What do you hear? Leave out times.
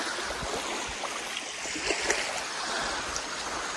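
Sea waves washing onto a beach.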